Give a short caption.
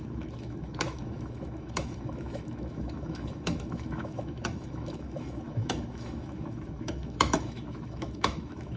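A stainless steel pot of sinigang broth boiling with a steady bubbling.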